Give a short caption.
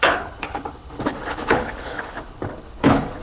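Hands fitting a New Edge Mustang's plastic headlight assembly into the front end: a series of sharp plastic clicks and knocks.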